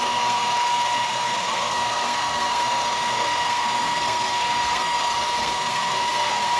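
Hair dryer running steadily on one setting: a constant rush of air with a steady high whine from its motor and fan.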